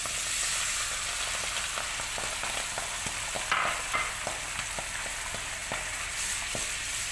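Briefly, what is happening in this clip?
Thin coconut milk hitting hot ghee in a pan and sizzling hard with a steady hiss.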